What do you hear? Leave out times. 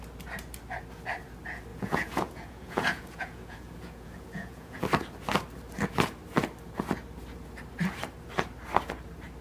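Small dog scratching, pawing and digging at his padded fabric bed while rooting around with a tennis ball: irregular quick scratches and thumps.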